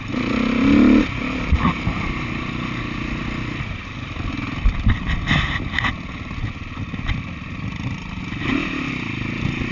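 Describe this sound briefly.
SWM 300RS enduro motorcycle's single-cylinder four-stroke engine running at low speed over rough ground, opened up briefly a few times. Sharp knocks and clatter from the bike jolting over the track come in now and then.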